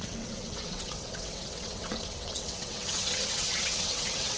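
Whole peeled boiled eggs sizzling in hot oil in a steel karahi: a steady hissing sizzle that gets louder about three seconds in, with a few faint clicks.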